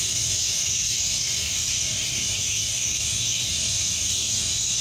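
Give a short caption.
Steady outdoor insect chorus, a high, rapidly pulsing buzz, over a low rumble.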